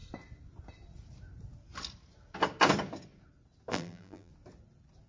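Metal tow hook being slid into its mount behind a pickup's front bumper, clunking against the bumper and frame: several sharp knocks, the loudest about three seconds in.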